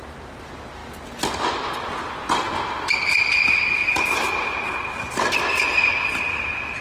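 Tennis rally on an indoor hard court: a string of sharp pops from racquet strikes and ball bounces, about seven in all. A high steady tone comes in about three seconds in and keeps going.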